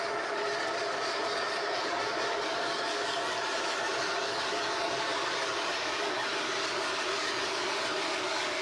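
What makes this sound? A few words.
steam train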